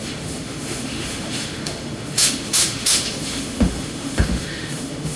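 Three quick hissing spritzes from a trigger spray bottle misting water over semolina flour, followed by two dull low thumps.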